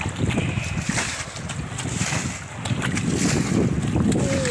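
Water thrown by the scoopful splashing against the side and wheel of a car standing in a shallow river, with irregular splashes over the rush of the river and wind buffeting the microphone.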